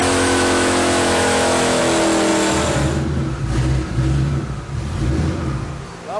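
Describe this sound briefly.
Twin-turbocharged 5.2-litre V8 of a 2020 Shelby GT500 at full throttle on a chassis dyno.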